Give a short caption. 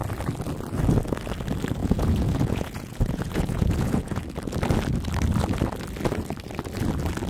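Plastic wrap over a microphone's grille being rubbed and scrunched by fingers right at the mic: continuous dense crinkling and rustling with a deep handling rumble.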